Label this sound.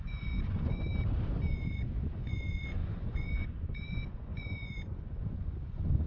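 variometer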